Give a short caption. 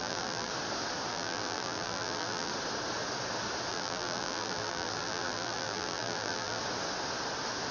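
River rapids rushing over rocks in whitewater.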